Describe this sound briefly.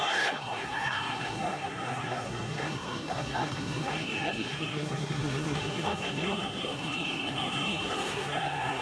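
Motorcycle and car engines running alongside, with men shouting and calling out over them.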